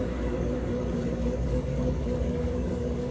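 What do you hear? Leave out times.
Sportbike engine idling with a couple of short blips.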